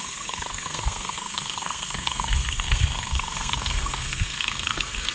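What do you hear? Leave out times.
Creek water running faintly, with gusts of wind rumbling on the microphone.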